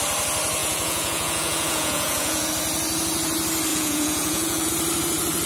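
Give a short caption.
Single-cylinder diesel engine of a walk-behind two-wheel tractor running steadily while it drives a brush-mowing attachment through undergrowth.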